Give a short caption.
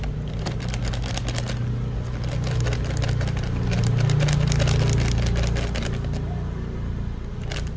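A plastic food packet crinkling and rustling in the hands as it is opened and its contents tipped into a bowl, a long run of small crackles over a steady low hum.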